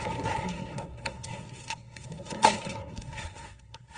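Close handling noises: rustling and light knocks, with one sharp knock a little past halfway.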